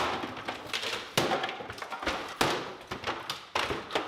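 Sledgehammer smashing into wooden kitchen wall cabinets: four heavy blows about a second apart, each followed by a clatter of breaking wood and falling pieces.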